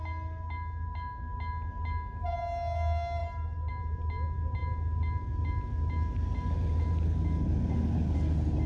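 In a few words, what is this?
train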